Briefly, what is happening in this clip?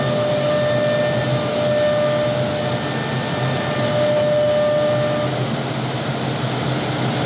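Single-spindle CNC wood router (Woodmaster WM-RT1325V) running, its spindle cutting a board with a steady hissing whine.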